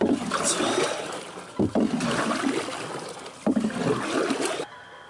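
Paddle strokes in lake water from a small rowing boat: three strokes about two seconds apart, each a sudden splash followed by a wash of swirling, dripping water.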